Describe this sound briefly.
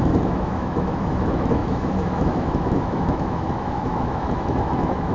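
Odakyu Series 1000 electric train heard from inside its motor car while running: a steady rumble of wheels on rail, with a faint steady hum over it.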